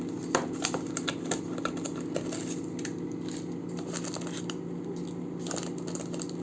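Plastic seasoning and sauce sachets crinkling and rustling as fingers pull them out of a paper instant-noodle cup, with many small scattered crackles and clicks, over a steady low hum.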